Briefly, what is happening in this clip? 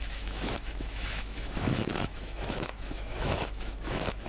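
Crumbly refrozen shaved ice being bitten and crunched between the teeth, in irregular sharp crunches, mixed with the grainy scrape of hands scooping ice from a tray.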